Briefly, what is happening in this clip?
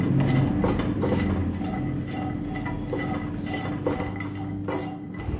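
Makhana (fox nuts) being stirred in a nonstick frying pan with a spatula: a run of light clicks and scrapes as the nuts and spatula knock against the pan, over a steady low hum.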